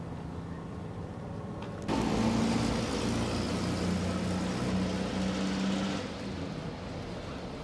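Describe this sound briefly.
Motor vehicle engine running steadily, its pitch drifting slowly.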